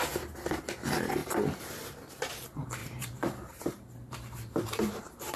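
Hands handling a cardboard knife box: scattered light taps and knocks, the loudest about one and a half seconds in.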